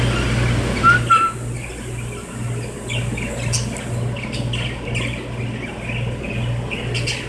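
Cockatiel calling: two short, loud whistled notes about a second in, then a run of quick high chirps. A low hum that pulses about twice a second runs underneath.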